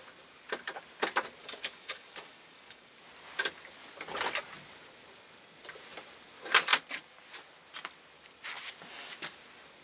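Shotshell reloading press being worked by hand: a run of metal clicks, clacks and short scrapes with a few brief metallic pings, the loudest clack about six and a half seconds in, as a 20 gauge shell is crimped.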